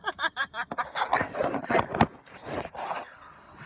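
Indistinct voice sounds at first, then rustling and handling noise with two sharp clicks about two seconds in.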